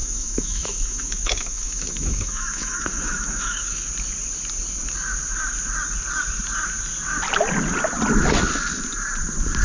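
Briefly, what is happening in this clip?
Steady high-pitched insect chorus, with a few sharp knocks and splashes scattered through it.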